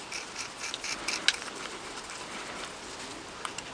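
Light clicking from the greased gearbox gears of a Black & Decker DNJ 62 drill being turned by hand. There is a quick run of small clicks in the first second and a half and a couple more near the end.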